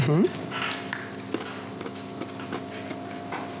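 A few faint short clicks and crunches of roasted almonds being picked from a small glass bowl and bitten, over a steady low electrical hum.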